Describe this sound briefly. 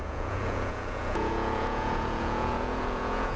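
BMW F 850 GS parallel-twin motorcycle engine running at road speed, with heavy wind rush on the bike-mounted microphone.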